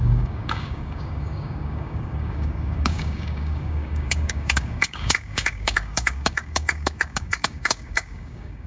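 Hands clapping close by, a quick run of about twenty claps lasting some four seconds that starts about halfway through, over a low steady rumble.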